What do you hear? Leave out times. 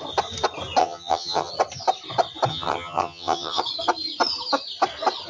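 Aseel hens clucking in long runs of short, rapid clucks, with high chirps over them.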